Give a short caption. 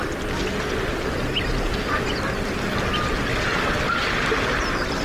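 Waves washing on a shore.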